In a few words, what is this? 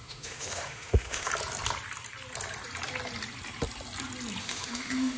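bathtub tap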